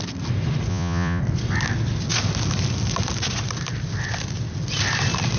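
Dry, gritty charcoal powder being scooped by hand in a plastic tub and let fall through the fingers. The grains and small lumps crumble and patter down with scattered sharp crackles.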